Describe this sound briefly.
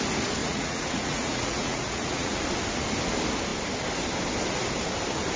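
Waterfall: falling water rushing in a steady, unchanging wash of noise.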